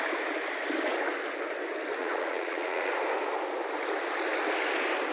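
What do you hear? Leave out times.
Small Baltic Sea waves washing onto a sandy shore, a steady, gently swelling surf noise.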